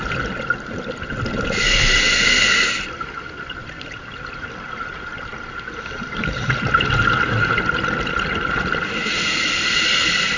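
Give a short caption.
Scuba diver breathing underwater through a regulator.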